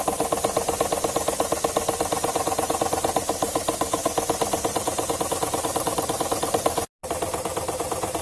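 Small model engine made from a KLG spark plug, running on compressed air: a rapid, even beat of exhaust pulses at a steady speed. The sound cuts out for a moment about three quarters of the way through.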